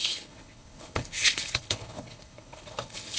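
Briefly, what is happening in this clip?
Double-sided tape being torn and its backing peeled off to stick linen card stock together: a series of short rips and paper rustles.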